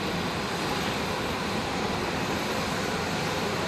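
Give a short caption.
Steady turbine noise from a CH-53E Super Stallion helicopter running on the ground.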